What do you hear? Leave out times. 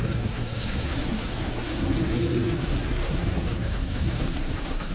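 Wind buffeting the microphone and tyres rolling over a wet, muddy lane on a moving e-bike.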